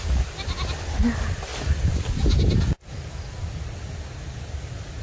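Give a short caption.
Goats bleating.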